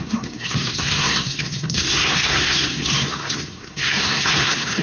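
Kitchen tap water running into a sink as a small mullet is rinsed under the stream, in two spells, the second shorter, then easing off near the end.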